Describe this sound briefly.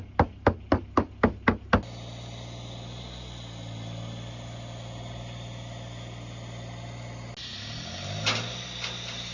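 Mallet beating metal roof flashing through a protective pad, dressing the sheet to the stone wall.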